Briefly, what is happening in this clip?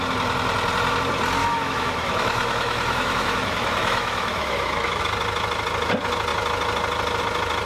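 Caterpillar D3B crawler dozer's four-cylinder diesel engine running steadily at idle.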